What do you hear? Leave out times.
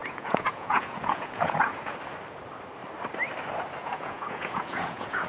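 Two dogs playing on dry fallen leaves: paws scuffling and crunching through the leaves.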